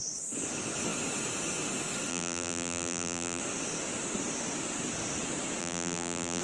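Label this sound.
insects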